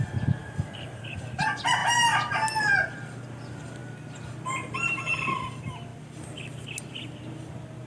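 A rooster crowing twice, each crow a long pitched call of about a second, with a third crow beginning near the end, over a steady low hum.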